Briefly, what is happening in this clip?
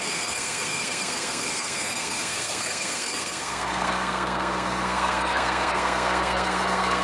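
Flight-line machinery noise around a parked jet bomber.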